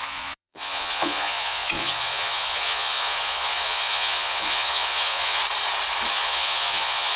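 Chopped onion sizzling in hot oil in a kadhai, stirred with a wooden spatula, frying on its way to turning pink; a steady hiss with a few light taps of the spatula, cutting out briefly just under a second in.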